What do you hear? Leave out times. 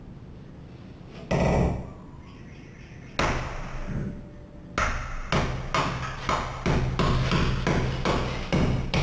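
Ball-peen hammer striking a glass block and breaking it apart, glass cracking and crunching with each blow. Two single blows.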